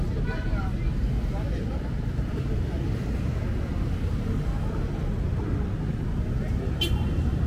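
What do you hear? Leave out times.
Urban street ambience: a steady low rumble of traffic with people's voices talking in the background.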